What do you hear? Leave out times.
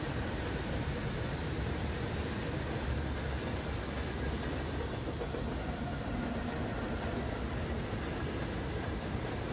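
Freight train of open-top steel wagons rolling past close by: a loud, steady noise of steel wheels running on the rails.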